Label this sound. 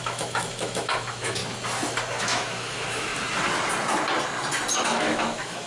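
elevator door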